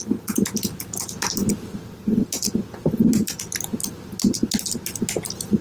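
Typing on a computer keyboard: irregular keystroke clicks, several a second, with short pauses between bursts.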